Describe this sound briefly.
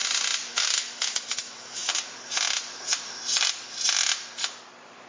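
Arc welder tacking the Skunk2 exhaust pipe.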